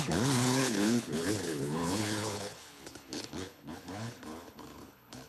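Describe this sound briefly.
Dirt bike engine revving hard, its pitch sweeping up and down several times.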